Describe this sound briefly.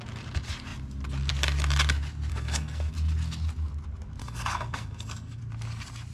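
Hands opening a cardboard package and handling what is inside.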